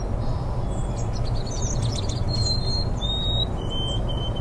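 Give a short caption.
Steady low background hum with faint, scattered bird chirps.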